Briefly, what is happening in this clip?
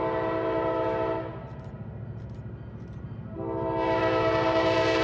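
Locomotive air horn sounding a chord in a series of about seven blasts, some short and some long, as the train approaches a grade crossing, over the low rumble of the train.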